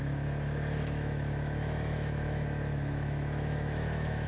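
ATV engine running at a steady, low, even speed as the quad crawls along a trail.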